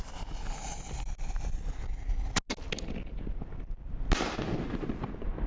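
A 6-inch aerial firework shell's fuse sputters and hisses, then the shell lifts out of its mortar tube with a sharp crack about two and a half seconds in. It bursts with a louder blast and a trailing rumble a little over a second later. Wind buffets the microphone throughout.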